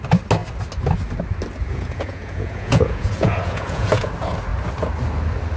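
Plastic clicks and knocks from a portable car fridge's lid being opened and handled while its coiled power cord is taken out from inside. The sharpest knocks come just after the start and about two and a half seconds in, with lighter ones between.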